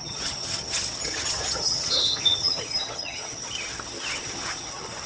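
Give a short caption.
A steady high insect trill, like crickets, with irregular rustling and crackling of leaves and stems as a dog pushes its nose through blackberry brambles.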